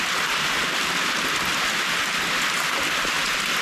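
Steady, faint rain falling, an even hiss with scattered small drop ticks.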